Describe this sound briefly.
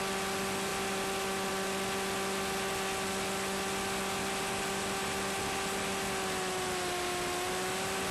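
Electric motor and propeller of a Skywalker FPV plane humming in flight over a loud steady hiss.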